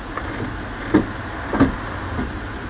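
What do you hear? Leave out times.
Steady low road and engine rumble inside a car's cabin, broken by scattered sharp knocks and thumps.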